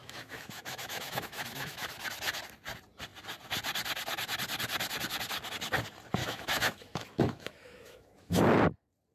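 Dry, rough side of an old sponge scrubbed fast back and forth over a plastic fairing piece to clean it: a scratchy rubbing that runs for about six seconds. A few scattered knocks follow, then a brief loud thump near the end, after which the sound cuts off abruptly.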